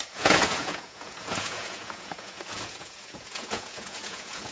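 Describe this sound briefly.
Dry palm leaves rustling and crackling as they are handled and laid as roof thatch, in irregular crunches.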